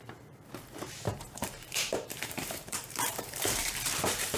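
Plastic shrink wrap being torn and crinkled off a cardboard trading-card hobby box: irregular sharp crackles and snaps starting about a second in.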